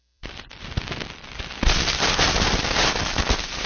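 Stylus running into the lead-in groove of a worn shellac 78 rpm record: a dense crackle and hiss of surface noise starts about half a second in and jumps much louder about two seconds in.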